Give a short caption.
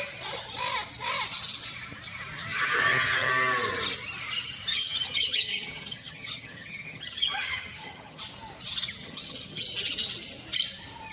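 Many short high bird chirps and calls throughout.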